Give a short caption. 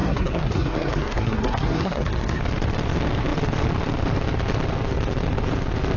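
Falcon 9 rocket's first-stage engines firing during ascent.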